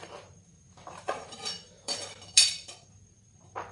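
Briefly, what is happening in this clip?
Brass bolster pieces and a steel knife blade clicking and clacking as they are handled and set down on a hard table.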